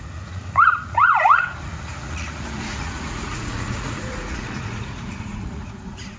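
Scania P340 fire engine giving a short siren blip about half a second in: two or three quick rising-and-falling sweeps. Then its diesel engine runs steadily as the truck drives slowly past close by.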